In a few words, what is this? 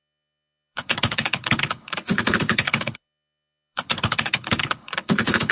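keyboard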